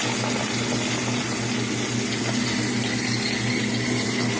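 Scone dough deep-frying in a pot of hot oil: a steady sizzling, bubbling crackle, with a low steady hum underneath and a light click near the end.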